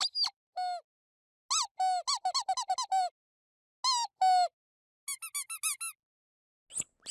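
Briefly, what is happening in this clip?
Dog squeaky toy squeezed over and over in quick bursts of squeaks, each squeak wavering up and down in pitch, with short silent pauses between the bursts.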